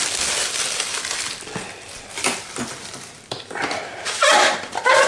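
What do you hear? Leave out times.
Plastic shrink-wrap on a small cardboard box crinkling and tearing as it is slit with a knife and pulled off, in irregular crackling rustles.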